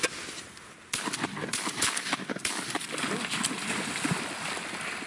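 Several shotgun shots in quick succession at ducks, starting about half a second in and spread over about a second and a half.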